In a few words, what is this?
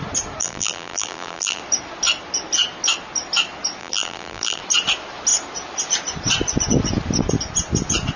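squirrel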